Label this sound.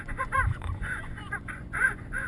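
laughter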